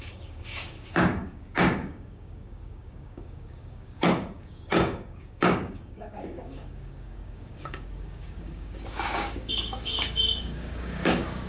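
Hammer striking a wood chisel as it cuts into a piece of wood: about eight sharp, separate blows at uneven intervals, with a few lighter taps about nine and a half seconds in.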